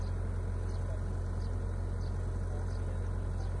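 Caterpillar E120B excavator's diesel engine running steadily with a deep rumble.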